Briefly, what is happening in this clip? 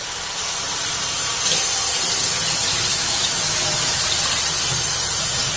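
Kitchen faucet running into a stainless steel saucepan as canned red beans are rinsed in it, a steady rush of water filling and swirling in the pot.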